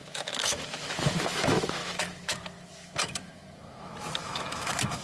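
Car keys jangling and clicking in a Subaru's ignition as it is switched on, a series of irregular sharp clicks over a faint steady hum.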